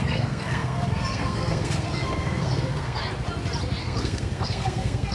Soundscapes > Urban
Chợ Mương Trâu Sáng 2023.04.17 - Morning Chợ Mương Trâu
Sound in Chợ Mương Trâu morning. Record use iPhone 7 Plus smart phone 2023.04.17 07:29
morning, market, sell, business